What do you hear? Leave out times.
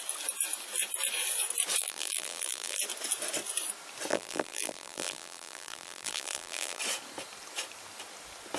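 A small long-haired dog eating wet dog food from a stainless steel bowl.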